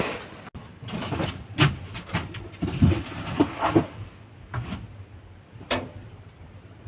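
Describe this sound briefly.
Scattered knocks, clicks and rustles of a person coming in through a wooden door and moving about inside a small log hut.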